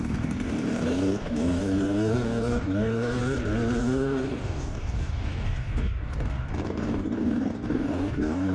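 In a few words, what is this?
dirt bike engine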